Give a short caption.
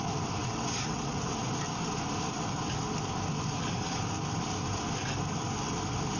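Rice and scrambled egg sizzling in a nonstick wok while being stir-fried with a wooden spatula, with a sharp tap or scrape of the spatula against the pan now and then.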